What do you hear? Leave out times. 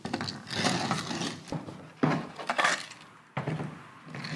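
Cordless drill driving screws into pine wood in short runs.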